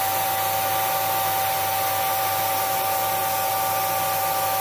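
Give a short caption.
Milling machine running under CNC feed, an end mill cutting slowly along the face of a square casting: a steady whine at a few fixed pitches over a constant hiss.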